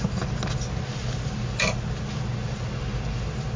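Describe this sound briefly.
Makeup being handled: a few short clicks and taps of eyeshadow cases and brushes.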